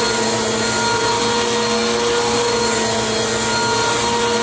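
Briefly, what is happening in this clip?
Bissell PowerForce Compact upright vacuum cleaner running on carpet: a steady motor hum and whine over the rush of air, with no change in speed.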